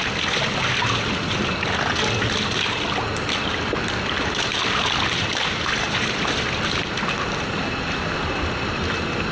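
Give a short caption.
Shallow rainwater puddle splashing and sloshing as macaques wade, scamper and jump through it: a steady trickle of water with irregular sharp splashes.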